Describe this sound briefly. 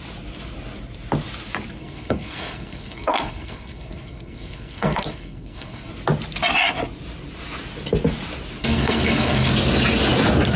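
Scattered sharp clicks and knocks of cooking tools and metal bungeoppang molds being handled, over a low steady hum.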